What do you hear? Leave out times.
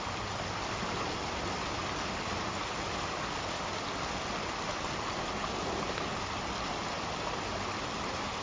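Water rushing down a small artificial rock waterfall into a pond.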